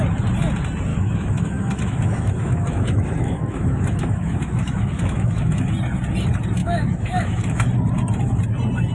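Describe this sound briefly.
Steady road and engine noise inside the cabin of a moving passenger van.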